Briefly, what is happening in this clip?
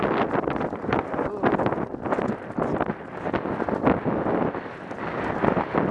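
Wind buffeting the microphone of a helmet-mounted camera on a moving horse, with the horse's hoofbeats on grass underneath, loud throughout with irregular gusts and knocks.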